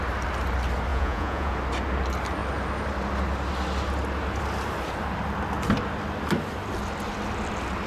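Brilliance H530 sedan idling steadily with a low hum. About five and a half seconds in come two sharp clicks, half a second apart, as the driver's door handle is pulled and the door unlatches and opens.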